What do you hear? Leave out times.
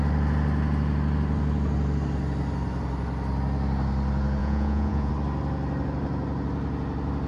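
Truck engine running as the truck drives, heard from inside the cab.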